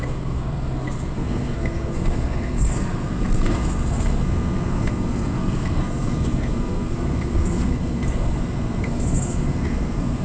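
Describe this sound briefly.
Volvo bus running on the road, heard from on board as a steady low engine and road rumble.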